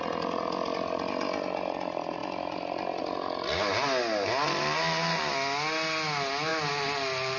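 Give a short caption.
Petrol chainsaw with a 36-inch Holzfforma light-cut bar cutting into a large tree trunk.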